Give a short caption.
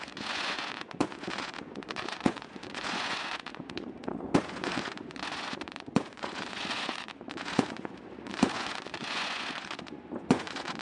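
Fireworks going off in a continuous barrage.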